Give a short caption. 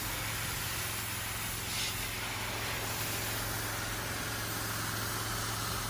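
Pressure washer running: a steady small-engine hum under the hiss of the water jet spraying the aluminum pigeon crates.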